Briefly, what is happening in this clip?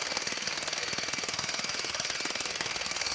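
Ingersoll Rand W9691 1-inch cordless impact wrench hammering steadily with rapid impacts, starting abruptly, as it breaks loose and spins off a nut torqued to about 1,450 ft-lb.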